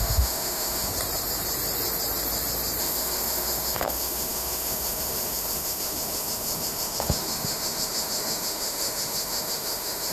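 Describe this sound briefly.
A dense, steady, high-pitched chirring of insects with a fast pulsing rhythm. A few sharp clicks stand out.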